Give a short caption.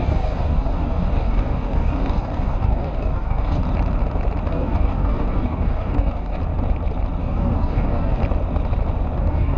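Steady wind and road rumble of a motorbike ride at speed, heavy and low, with wind buffeting the camera microphone.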